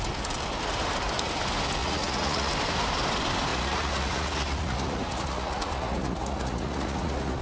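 Steady noise of a moving vehicle: a continuous low rumble under a dense hiss, unbroken throughout.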